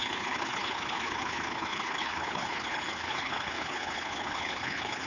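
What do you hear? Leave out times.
Heavy truck diesel engine idling steadily.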